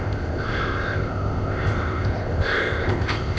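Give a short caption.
Wind buffeting a phone's microphone outdoors, a low rumble that eases off.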